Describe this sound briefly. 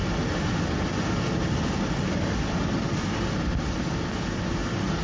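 Steady rumble and hiss of a stainless-steel distillation plant at work, with a couple of small clicks.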